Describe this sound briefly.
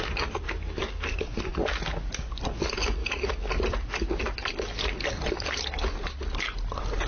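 A person chewing and smacking wet, chewy seafood close to the microphone, with dense, irregular mouth clicks and slurps.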